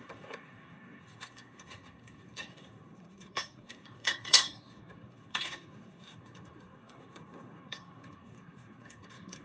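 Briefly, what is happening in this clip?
Scattered sharp metal clinks and taps from sheet-metal parts and tools being handled around the engine's exhaust shield.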